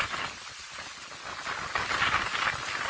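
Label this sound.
wind and rain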